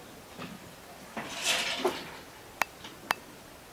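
A brief hiss about one and a half seconds in, followed by three sharp clinks about half a second apart, like small hard objects knocking together.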